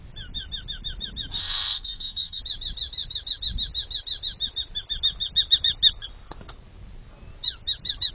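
Eurasian hobbies calling: a long, rapid series of sharp, down-slurred 'kew' notes, about six a second, that breaks off about six and a half seconds in and resumes a second later. Two short harsh rasping calls come at the start and about one and a half seconds in.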